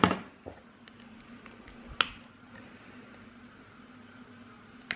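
A few sharp clicks from a long utility lighter and a square glass candle jar being handled while the candle is lit: one strong click about two seconds in and another near the end, over a faint steady hum.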